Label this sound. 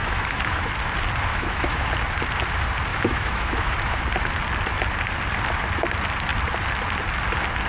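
rain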